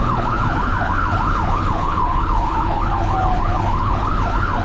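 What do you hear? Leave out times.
Emergency vehicle siren heard from the responding rig.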